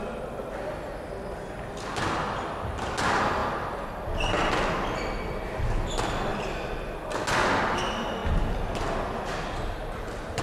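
Squash rally: the ball smacks off rackets and the walls about every second and a half, starting about one and a half seconds in, each hit ringing in the glass-walled court. Brief high squeaks of court shoes on the wooden floor come between the hits.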